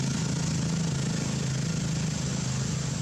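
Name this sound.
engine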